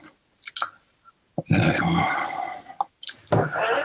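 A few soft mouth clicks and a faint murmured voice from a man pausing mid-sentence, quiet overall, with a small knock about three and a half seconds in.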